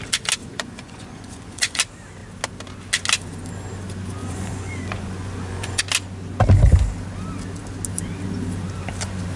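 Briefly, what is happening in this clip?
Automatic wire stripper closing on and releasing the video system's harness wires.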